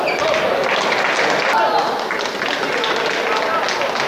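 Table tennis rally: the ball clicks sharply and irregularly off the paddles and the table, over a steady murmur of spectators talking in the hall.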